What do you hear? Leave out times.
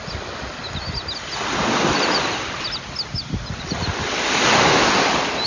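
Gulf of Mexico surf washing onto the beach.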